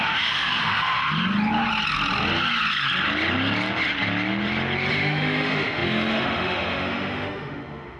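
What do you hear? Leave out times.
A Ford Mustang's engine is revved up and down again and again as the car slides around cone turns, with long stretches of loud tire squeal.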